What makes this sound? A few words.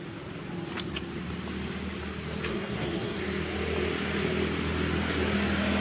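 vehicle engine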